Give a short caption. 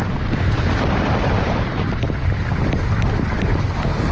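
Wind buffeting a GoPro action camera's microphone on a snowboard descent at about 20 mph: a steady low rushing, swelling now and then, mixed with the hiss of the board sliding over snow.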